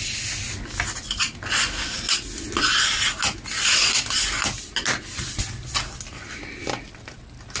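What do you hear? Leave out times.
Adhesive craft foil and paper being handled, folded over a notebook cover's edges and rubbed down.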